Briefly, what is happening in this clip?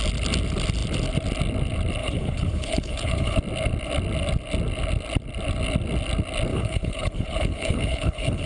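Wind buffeting the microphone over the steady rumble and rattle of a cyclocross bike riding over rough ground, with frequent small knocks and jolts.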